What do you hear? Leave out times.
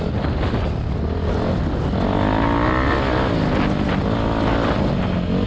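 Dirt bike engine running as the bike is ridden, its pitch rising and falling as the throttle opens and closes.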